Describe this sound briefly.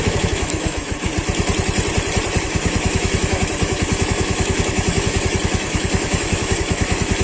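Car engine idling steadily, a low, even run of firing pulses.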